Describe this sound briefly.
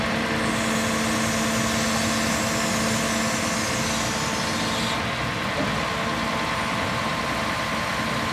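Scania P114 truck's diesel engine idling steadily.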